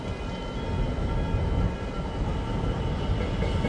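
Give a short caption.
Container freight train passing through the station: a steady, continuous rumble of the loaded wagons rolling over the track.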